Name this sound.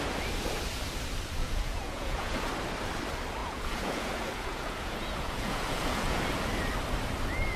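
ocean waves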